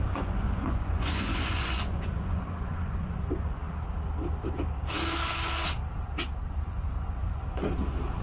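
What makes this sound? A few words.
drill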